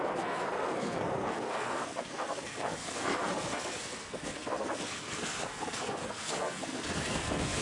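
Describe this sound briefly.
Strong wind rushing and buffeting over the microphone, mixed with water hissing and splashing under a Manta 59 windsurf board sailing fast through chop.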